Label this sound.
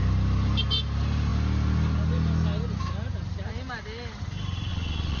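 auto-rickshaw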